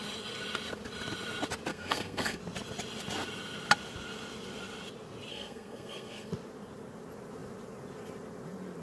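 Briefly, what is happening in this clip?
Honeybees buzzing steadily over an open hive, with a scatter of light clicks and knocks as a metal comb cage is handled over the frames.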